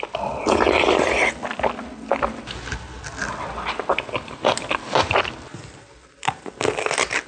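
Crunchy food being bitten and chewed close to the microphone: irregular sharp crunches, densest about half a second in.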